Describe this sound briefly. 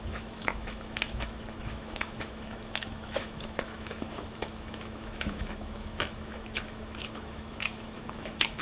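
Close-miked eating: crisp golgappa puris and fried momos being bitten and chewed, with many irregular sharp crunches.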